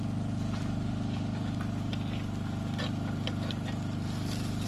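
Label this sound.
engine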